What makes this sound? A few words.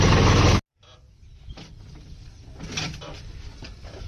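tractor engine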